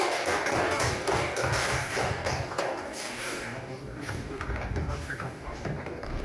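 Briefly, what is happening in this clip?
Indistinct voices talking in a large gym hall.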